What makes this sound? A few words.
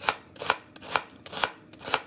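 knife chopping, frying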